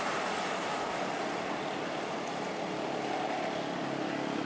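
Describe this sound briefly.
Road traffic: a coach bus drives away with motorcycles following, a steady engine and tyre noise.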